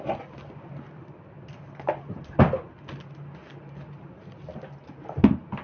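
Foam packing sheet around a boxed wall clock being handled and turned over: a few short sharp rubs and knocks, the loudest about two and a half seconds in and near the end, over a steady low hum.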